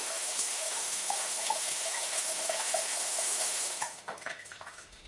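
Shower water spraying steadily, stopping about four seconds in.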